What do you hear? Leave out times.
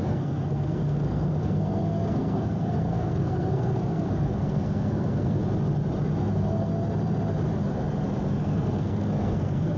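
City bus engine and drivetrain heard from inside the cabin as the bus pulls away from a stop and gathers speed.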